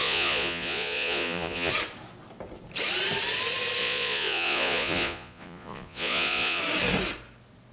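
Cordless drill with a 3/16-inch bit boring rivet holes up through a car's front splitter: four short runs of a second or two each, the motor's whine rising as it spins up and falling away as it stops.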